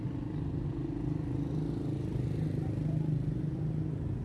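A motor vehicle's engine running steadily at low revs, a continuous low hum, amid city street traffic.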